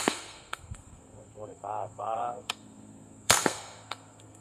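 Two suppressed gunshots, about three and a half seconds apart, from a 9mm carbine fitted with a Liberty Mystic X silencer firing 147-grain subsonic ammunition; each is a sharp report with a short ringing tail, metered at about 124 to 125 dB.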